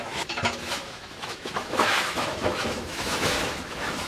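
Sheet-metal stovepipe on a small tent wood stove being fitted into place: a few light metal knocks, then a longer scraping, rustling stretch from about halfway through.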